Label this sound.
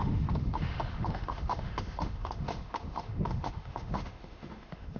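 horse hooves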